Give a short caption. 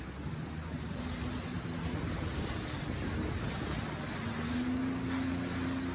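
Sea-Doo GTX Limited 300 personal watercraft's supercharged Rotax three-cylinder engine running steadily, with water splashing against the hull.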